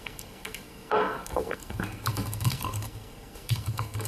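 Typing on a slim white low-profile keyboard: scattered, irregular key clicks, with one sharper, louder click about a second in.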